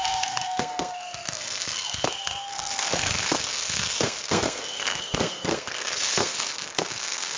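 Fireworks display: a rapid, irregular run of bangs and pops over continuous crackling, with several drawn-out whistles, the lower ones sinking slightly in pitch.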